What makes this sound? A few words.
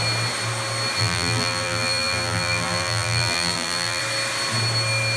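vacuum cleaner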